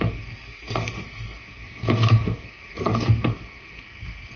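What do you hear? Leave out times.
Kitchen knife slicing a bell pepper on a wooden cutting board: about a dozen separate cuts at an uneven pace, each ending in a short knock of the blade on the board.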